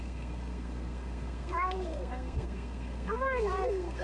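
A young child's high-pitched, wordless calls: a short one about two seconds in and a quick run of rising-and-falling cries near the end.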